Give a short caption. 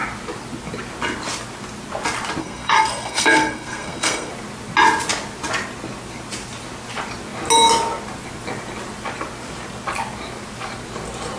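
Metal chopsticks clinking against a small ceramic sauce dish and plate while picking up and dipping food. There are several sharp, briefly ringing clinks.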